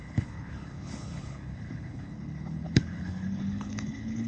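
A football being kicked: two sharp thuds, a light one near the start and a loud one about three seconds in. Under them a low engine drone from a motor vehicle rises slowly in pitch in the second half.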